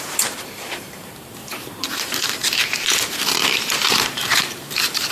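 Thin paper sheets of a Cricut cartridge booklet and its folded leaflet being handled and turned, rustling and crinkling in a run of short bursts that starts about one and a half seconds in.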